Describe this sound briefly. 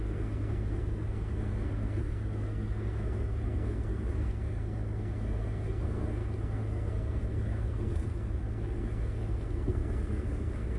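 Engine drone and road noise inside a car's cabin while cruising at freeway speed: a steady low hum over a constant rush of tyres and wind.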